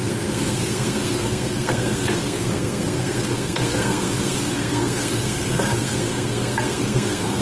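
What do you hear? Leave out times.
A spatula stirring and scraping pasta around a nonstick frying pan.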